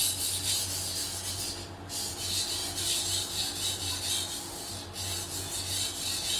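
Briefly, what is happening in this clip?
Gyuto chef's knife blade being pushed in quick repeated strokes across a whetstone, a gritty scraping rasp.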